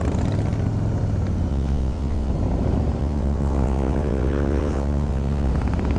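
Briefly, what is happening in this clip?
Harley-Davidson V-twin motorcycle engines running steadily while riding in a group.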